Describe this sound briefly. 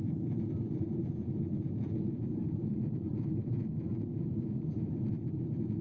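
Steady cabin noise inside a Boeing 777-300ER in flight: the even, low drone of its engines and the airflow past the fuselage, with no change in level.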